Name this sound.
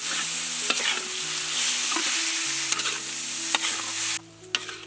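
frying food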